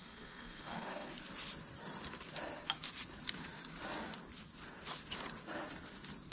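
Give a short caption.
Insects keeping up a steady high-pitched drone, with a few faint scuffs and clicks of handling on a dirt slope.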